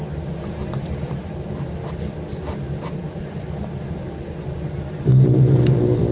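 Domestic cat rumbling low in its throat, a steady pitched rumble that swells much louder about five seconds in, with faint scratchy clicks and rustles.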